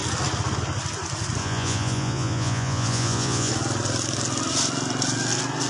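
A small motorbike engine running with a steady, fast pulse, cutting out near the end. Thin plastic food-prep gloves crinkle as they are pulled on.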